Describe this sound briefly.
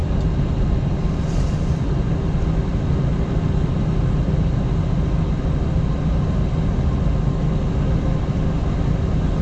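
Steady cabin rumble of an Airbus A321-211 with its CFM56 engines at idle, lining up and holding on the runway before takeoff.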